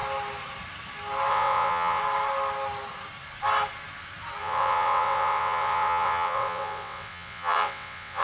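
Sound-decoder steam whistle of an HO-scale Proto 2000 0-6-0 model locomotive, played through its small onboard speaker. It gives a series of blasts on a chord of several notes: a long blast already sounding ends, then come a second long one, a short toot, another long blast, and two quick short toots near the end.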